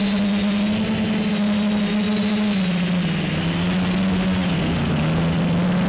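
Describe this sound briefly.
An SK450 quadcopter's four brushless motors and propellers whir loudly, heard from a camera mounted on the craft. The pitch rises and falls with the throttle.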